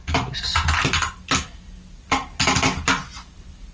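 Keystrokes on a computer keyboard in a few short bursts, with brief pauses between them.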